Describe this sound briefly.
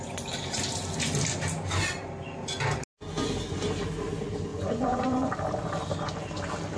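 Chicken stew bubbling in a wide metal pan on a gas stove, with a few knocks and clinks of the pan and its lid.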